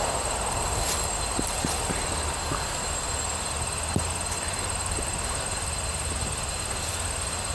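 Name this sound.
insects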